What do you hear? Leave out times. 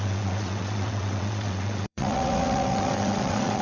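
Steady hum of Girbau commercial washer-extractors running in a laundry room, with a low drone.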